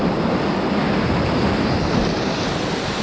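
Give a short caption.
Whitewater rapids rushing and churning around an inflatable raft: a loud, steady roar of water.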